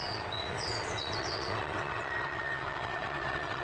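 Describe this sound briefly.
Class 37 diesel-electric locomotive's English Electric V12 engine, unseen but approaching.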